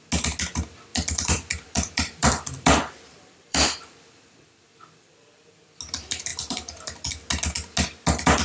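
Typing on a computer keyboard: a run of keystrokes, a lone harder key press (the Enter key) a little over three seconds in, a two-second pause, then another quick run of keystrokes.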